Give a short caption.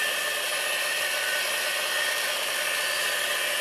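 Small DC-motor mini belt sander running steadily.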